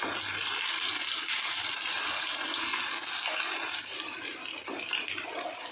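Raw, batter-coated chicken pieces frying in hot oil in a frying pan: a steady sizzle with faint small crackles, from the first side frying.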